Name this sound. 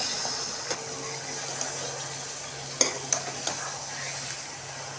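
frying pan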